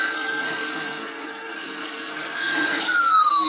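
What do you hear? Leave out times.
Magtek angle grinder, rated 12,000 RPM, driving a snail-shell blower adapter in suction mode, running with a steady high whine as it sucks sawdust up its pipe.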